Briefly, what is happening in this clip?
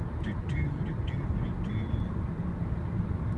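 Steady tyre and road noise inside the cabin of a Nissan Leaf electric car cruising at about 56 mph: a low, even rumble with no engine note.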